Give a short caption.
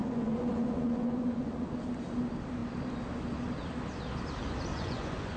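Steady outdoor rumble of road traffic.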